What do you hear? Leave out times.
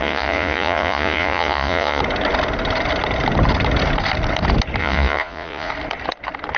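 A bicycle rolls along a tarmac lane: wind rumbles on the handlebar-mounted action camera's microphone over tyre noise, with scattered rattling clicks from the bike.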